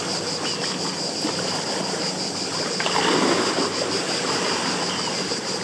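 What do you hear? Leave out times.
Lake water lapping at the shore, swelling now and then, under a steady high insect chorus with a fast, even pulse. A faint, steady drone from a distant motorboat runs underneath.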